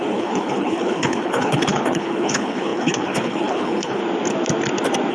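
Computer keyboard being typed on: scattered, irregular soft key clicks over a steady low background hum.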